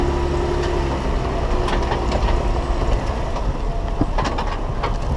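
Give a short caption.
Jeep Wrangler Rubicon creeping along a dirt trail: the engine's note rises and falls with the throttle in several stretches over a steady low rumble, with a few sharp knocks.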